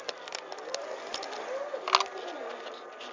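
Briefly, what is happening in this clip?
Scattered light metallic clicks and taps of a diesel fuel injector, its clamp, bolt and high-pressure pipe being handled and fitted by hand in the engine bay.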